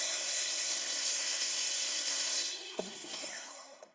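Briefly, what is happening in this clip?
Festool HKC 55 cordless track saw crosscutting a white oak stair riser along its rail. The motor is already running free.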